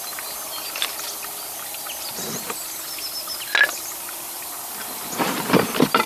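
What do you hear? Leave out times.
Thin wooden boards and hand tools clacking and knocking as they are set down and arranged: a few sharp separate knocks.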